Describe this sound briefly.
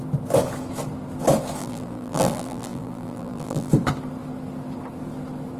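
Kitchen knife dicing a Japanese long onion (negi) on a cutting board.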